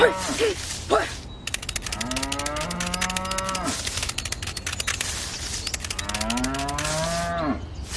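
Cattle mooing: a series of long, drawn-out calls, three in turn and a fourth starting near the end, over a rapid fine clicking that stops a little before the last call.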